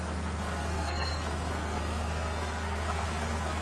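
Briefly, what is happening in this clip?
Crawler bulldozer's diesel engine running steadily with a deep hum as it pushes a load of dirt and gravel.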